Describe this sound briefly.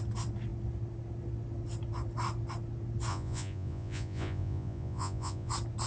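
Wooden pencil drawing on paper: runs of quick short strokes, several to a run, with pauses between the runs. A faint steady low hum sits underneath.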